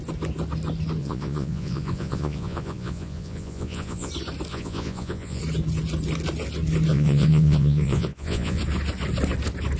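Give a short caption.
Guinea pigs chewing fresh grass close up: a faint, rapid crunching made of many small clicks, over a low steady hum.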